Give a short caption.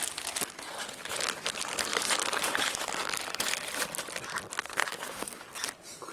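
Metallized plastic chip bag, turned foil side out, crinkling continuously as hands gather its neck and tie a ribbon around it.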